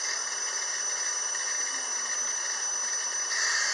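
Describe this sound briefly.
Spark plug firing continuously from a 12-volt ignition coil switched by a MOSFET, the rapid sparks making a steady noisy buzz with a thin high whine. The sound grows louder and softer several times.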